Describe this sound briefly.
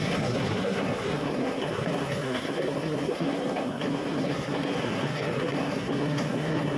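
Metal-working machine, likely a shaper, running as its tool bar strokes a cutter in and out of the bore of a workpiece on a dividing head, cutting the teeth of an internal gear.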